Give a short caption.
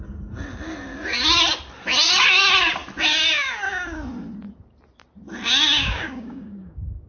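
Two black-and-white domestic cats fighting and caterwauling.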